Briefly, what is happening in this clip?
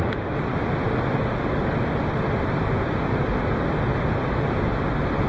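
Steady, even background noise of a large hall picked up by the camera's microphone.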